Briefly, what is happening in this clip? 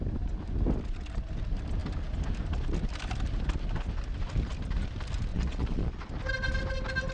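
Wind buffeting a GoPro's microphone on a mountain bike riding dirt singletrack, with the bike and tyres rattling and knocking over the rough trail.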